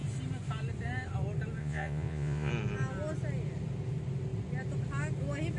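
Steady low road and engine rumble heard inside a moving car's cabin on a wet road, with voices talking over it.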